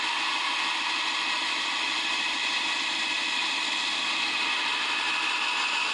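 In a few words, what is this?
belt grinder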